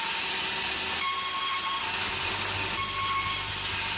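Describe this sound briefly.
Band sawmill headrig running, its blade cutting dama hitam timber: a steady mechanical saw noise with faint whining tones.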